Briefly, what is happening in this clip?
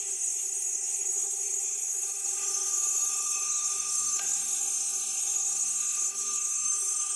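CNC router spindle turning a 3 mm carbide endmill at about 12,000 RPM, milling half-inch polycarbonate: a steady whine with a strong high hiss from the cut.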